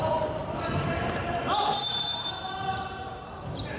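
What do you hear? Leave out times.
A basketball bouncing on a hardwood gym court, with players' voices talking throughout and the sounds echoing in a large sports hall.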